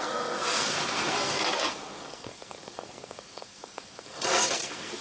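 Handling noise of a CD being set on the spindle of an opened CD player drive, with light clicks, then a short whirring burst about four and a half seconds in as the drive starts spinning the disc.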